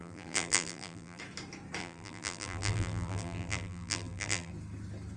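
Sharp metallic clicks and knocks of a hand tool working on a bicycle's crankset and chainrings, a few at a time at irregular spacing, with a low rumble of handling from about two and a half seconds in.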